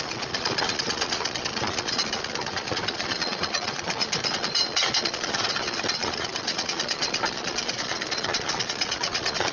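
Philadelphia Toboggan wooden roller coaster train (Thunderhawk) being hauled up its chain lift hill: a rapid, even clacking of the lift chain and anti-rollback dogs, with one louder clunk about halfway through.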